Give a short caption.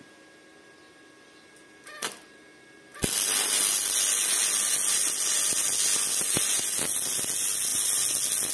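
Flux-core arc welding with a Parkside PIFDS 120 B2 inverter welder.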